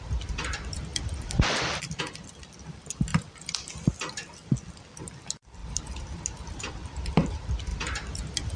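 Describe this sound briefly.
Wood log fire crackling: scattered sharp snaps over a faint hiss.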